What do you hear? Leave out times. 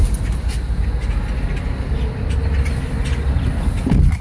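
Low rumble of a car heard from inside the cabin as it moves slowly, with a few dull thumps.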